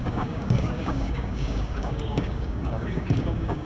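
A football kicked on artificial turf: a sharp thud of the ball about a second in, and a second, lighter kick near the end, with players' voices faint in the background.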